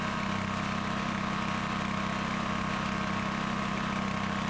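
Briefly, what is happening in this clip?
Grass chopper driven by a 7 hp gasoline engine, running steadily.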